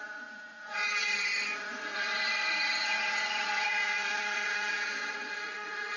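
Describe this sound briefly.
CNC router spindle whining steadily while the job sits paused.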